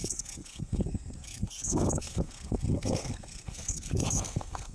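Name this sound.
lemming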